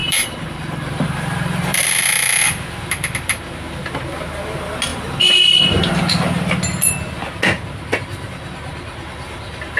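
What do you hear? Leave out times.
Light metallic clicks and knocks from handling a submersible pump's impeller stack.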